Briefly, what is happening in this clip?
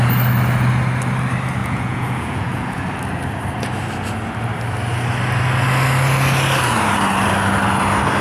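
Road traffic passing: a steady rush of tyre noise with engine hum, swelling each time a vehicle goes by.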